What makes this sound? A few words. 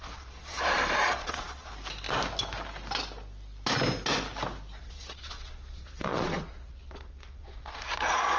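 hand scraping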